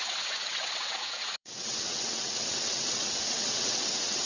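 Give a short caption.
Waterfall rushing.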